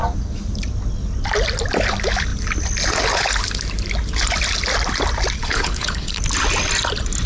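A hooked fish splashing and thrashing at the water's surface close to the bank, a dense run of splashes from about a second in, with one sharp click a little before halfway.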